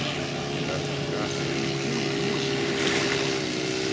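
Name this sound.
model airplane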